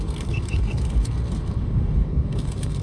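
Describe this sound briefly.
Cabin noise inside a moving Toyota Corolla GLi 1.3 on a rain-wet motorway: a steady low engine and tyre rumble under the hiss of tyres on the wet road.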